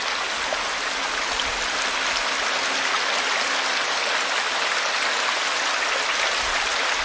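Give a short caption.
A small forest brook babbling with a steady, gentle rush of water. The rush comes from air bubbles churned into the water as it flows.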